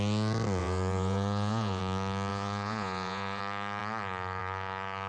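Small drag-racing motorcycle engine at full throttle, pulling away through the gears: the revs climb and dip at each shift, about once a second, five times, as it fades into the distance.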